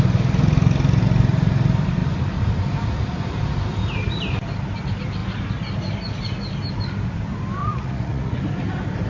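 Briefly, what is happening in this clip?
Outdoor background sound carrying a steady low engine hum.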